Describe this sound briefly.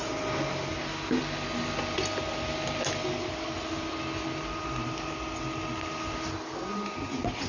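Handling noise: a few sharp knocks and clicks.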